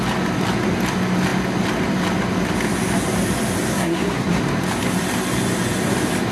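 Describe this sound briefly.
Wire brush tufting machine running, its punch driving tufts of steel wire into a wooden brush block with a fast, steady mechanical clatter.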